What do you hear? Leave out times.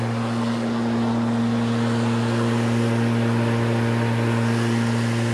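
Spear & Jackson S4037CR 40V cordless rotary lawnmower running steadily while cutting grass: a constant electric-motor and blade hum at one pitch, with a rough hiss of cut grass.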